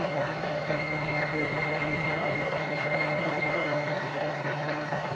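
Singer Promise 1409 sewing machine's motor running at a steady speed under the foot pedal, winding thread onto a bobbin on the machine's top bobbin winder: a steady hum with a thin high whine.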